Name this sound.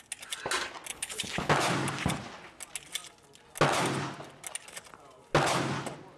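shotgun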